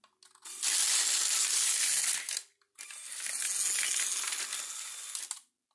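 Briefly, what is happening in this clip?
A Lego train's plastic wheels rolling along plastic Lego track: a rattling noise in three stretches with short breaks between, loudest in the first. A few light clicks come before it.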